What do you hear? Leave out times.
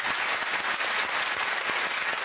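Audience applauding.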